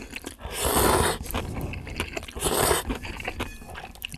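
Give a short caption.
Close-miked eating of ramyeon noodles and sliced sausage.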